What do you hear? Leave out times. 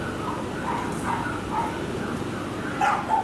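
A dog barking in a quick string of short, high yaps.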